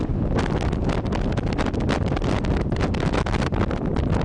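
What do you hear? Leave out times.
Strong wind buffeting the phone's microphone: a loud, steady rumble that flutters with the gusts.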